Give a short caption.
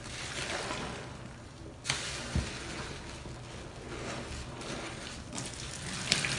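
Waterlogged, soapy sponges squeezed and kneaded by hand in a sink of water: irregular wet squishing and sloshing.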